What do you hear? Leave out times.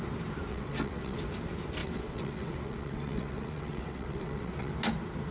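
Honey bees humming steadily from an open hive, with a few brief clicks and knocks of wooden frames being handled.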